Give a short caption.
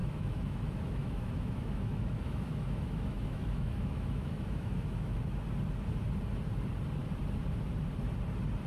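Heavy harvest machinery running steadily with a low engine hum.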